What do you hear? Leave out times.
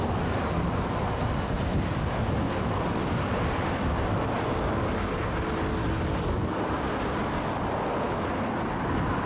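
Jet engines of a Boeing 737-800, CFM56 turbofans, running steadily as the airliner taxis past, with a thin high whine over a steady rush.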